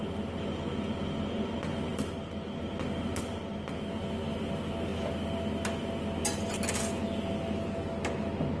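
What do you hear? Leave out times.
TIG welding a steel hinge tab onto a steel sleeve, with the welding set's steady hum under the arc.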